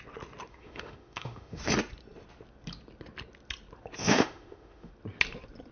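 Close-miked wet eating sounds of ogbono soup and fufu: lip smacks, chewing, and two longer slurps, about two seconds in and just past four seconds, as stretchy ogbono soup is sucked from the fingers.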